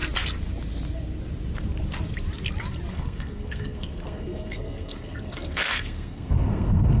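Small splashes and drips of live fish flapping in a shallow metal basin of water, in scattered short bursts, with one louder splash about five and a half seconds in. Near the end a low wind rumble on the microphone takes over.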